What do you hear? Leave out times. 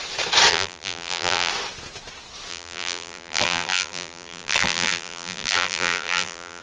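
Snow shovel scraping and scooping snow.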